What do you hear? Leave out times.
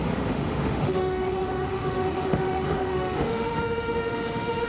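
A diesel locomotive hauling a train runs steadily past, its engine and wheels giving a continuous rumble.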